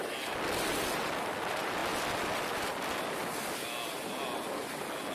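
Storm wind and heavy rain: a loud, steady rushing noise that swells about half a second in and stays strong.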